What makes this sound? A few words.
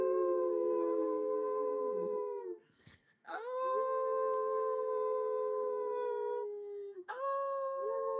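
dog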